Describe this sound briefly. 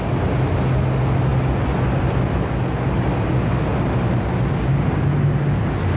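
Demolition derby truck engines running loud and steady at low speed, an even low drone that holds the same pitch throughout.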